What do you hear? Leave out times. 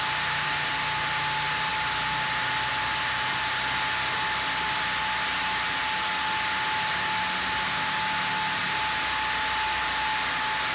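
Sawmill band saw cutting lengthwise through a Japanese kalapanax log as the carriage carries it past the blade: a steady rushing hiss of the blade in the wood with a constant high whine running through it.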